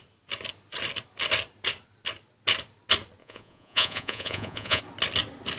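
A puller's threaded screw being turned with a wrench to pull apart a ceiling fan motor's housing. It makes a run of sharp metal clicks at an uneven pace, about two or three a second.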